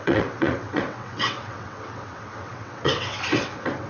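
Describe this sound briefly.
Metal spoon stirring in a stainless steel saucepan of chocolate, milk and powdered sugar: a scatter of light clinks and scrapes against the pan.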